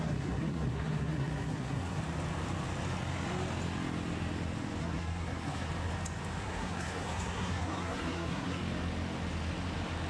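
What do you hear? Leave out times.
Diesel engine of a loaded Mitsubishi Fuso 6x4 truck (220 PS) running with a steady low drone as it drives slowly past, over road noise.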